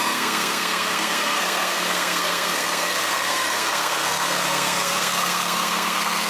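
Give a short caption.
Cordless Milwaukee M18 jigsaws running under load, their blades cutting through plywood sheet with a steady, loud buzz.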